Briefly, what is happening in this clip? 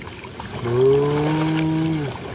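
A cow lowing.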